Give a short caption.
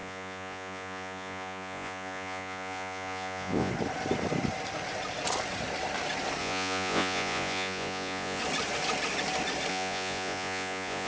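PAZ-32053 bus's carburetted 4.7-litre petrol V8 idling steadily.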